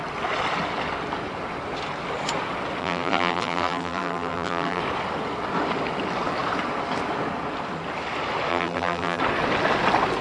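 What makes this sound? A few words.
wind and waves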